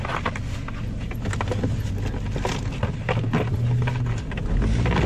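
Rustling and clicking of a cardboard shoe box and plastic shopping bag being handled, over a car engine idling. Near the end the engine note rises as the car starts to pull away.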